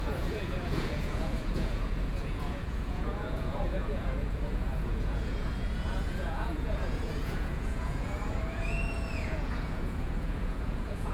康樂里, Taipei city - Chat
Outdoor seating area and coffee, Traffic Sound, Environmental sounds, Pedestrian
Please turn up the volume a little
Binaural recordings, Sony PCM D100 + Soundman OKM II
Taipei City, Taiwan